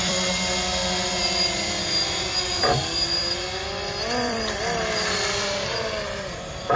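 DJI Phantom FC40 quadcopter in flight: a steady, several-toned motor and propeller whine whose pitch wavers and rises briefly about four to five seconds in as the motors correct. The drone is drifting instead of holding its hover, which the owner puts down to the compass or the IMU.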